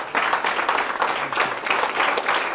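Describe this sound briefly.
A roomful of people applauding: many hands clapping together in a steady round of applause.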